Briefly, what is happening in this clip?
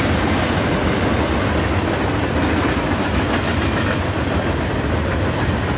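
Loaded coal hopper cars rolling steadily past at close range: a loud, unbroken rumble of steel wheels on rail.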